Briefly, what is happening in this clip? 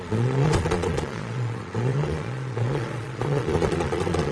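Diesel semi truck's engine at full throttle under hard acceleration. The pitch climbs and drops as it goes through the gears, in several separate runs that start and stop abruptly.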